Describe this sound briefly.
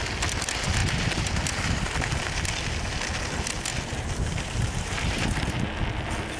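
Wind buffeting the microphone of a camera riding on a moving bicycle, with the bike's rattles and clicks as its tyres roll along the path.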